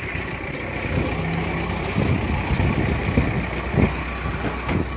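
A motor vehicle engine idling steadily, with rubbing and a few knocks from the camera being handled close against skin and clothing.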